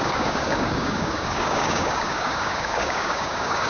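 River water rushing around a kayak in a moving current: a steady wash of water with a few small splashes.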